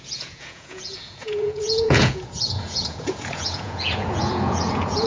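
Small birds chirping in short repeated calls, broken by a sharp thud about two seconds in and another right at the end.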